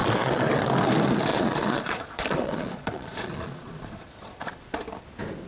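Skateboard wheels rolling loudly over concrete. About two and a half seconds in come three sharp cracks of the board hitting the ground, the middle one loudest. Then the rolling fades away, with a couple of light clicks.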